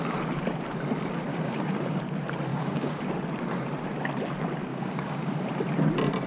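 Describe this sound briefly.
Steady wash of wind and water lapping around a bass boat.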